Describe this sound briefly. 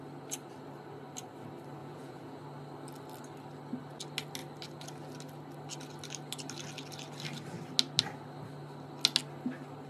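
Metal spoon stirring a thick flour-and-chilli batter in a ceramic bowl. There is wet squelching and scraping, with a few sharp clinks of the spoon against the bowl.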